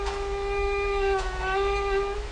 no cricket at that day ... rain and drops outside, exercising creaking with wooden doors inside